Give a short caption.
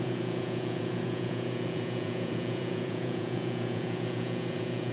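Engine of an Alusafe 580 rescue boat running steadily under way, with the rush of water and wind on the microphone.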